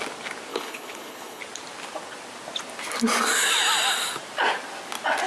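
A baby making breathy, wheezy sounds and mouth noises while taking a spoonful of peas. They start about two and a half seconds in, and a shorter one follows a second later.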